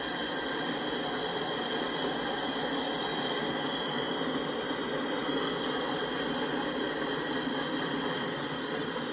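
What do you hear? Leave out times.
Freight train's tank cars and covered hoppers rolling past: a steady rumble of steel wheels on rail, with a high, steady wheel squeal over it.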